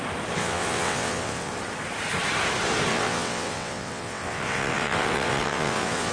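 Small waves breaking and washing up onto a sandy beach, surging twice and fading out near the end.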